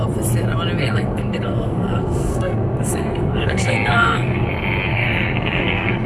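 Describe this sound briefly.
Steady road and engine noise inside the cabin of a moving car, a constant low hum, with people talking over it.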